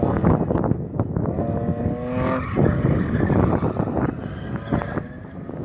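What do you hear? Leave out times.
BMW drift car's engine revving hard in repeated rising sweeps as the car slides sideways, with its tyres squealing.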